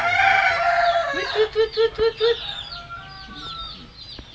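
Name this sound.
birds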